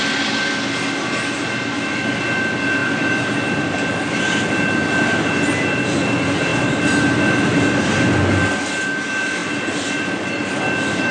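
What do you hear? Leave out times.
Level-crossing bell ringing steadily while a Canadian Pacific double-stack intermodal freight train passes.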